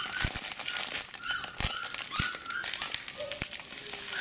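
Plastic bag crinkling and rustling as dry cereal is poured from it into a pot of boiling water, with scattered sharp crackles.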